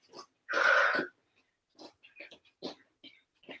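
A woman breathing hard after a high-intensity interval: one loud breath out about a second in, then a few short faint breaths.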